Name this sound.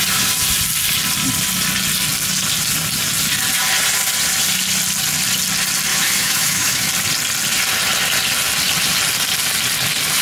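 frying fish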